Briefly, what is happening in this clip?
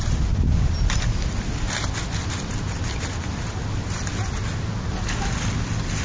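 Rustling and crackling of dry grass and nest material as a hand parts the cover of a rabbit nest, with a steady low rumble underneath.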